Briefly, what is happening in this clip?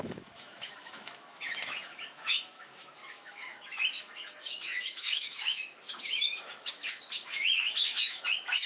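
A flock of splendid parakeets (scarlet-chested parrots) in an aviary, chirping and twittering continuously in short high calls, with wings fluttering now and then.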